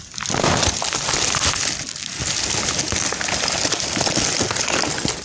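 Rustling and crackling of low shrub leaves and stems brushing against the phone as it is moved through the undergrowth close to the ground. The crackles are irregular and come close to the microphone.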